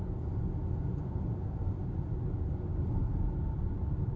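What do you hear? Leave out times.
Steady road and tyre rumble heard inside the cabin of a Kia Sportage NQ5 cruising at about 95 km/h on an expressway.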